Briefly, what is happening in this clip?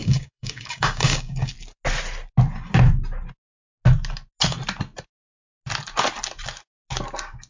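Small cardboard trading-card boxes being handled and opened by hand: a string of short knocks and taps of cardboard on the table, mixed with stretches of crinkling as the packaging is torn open.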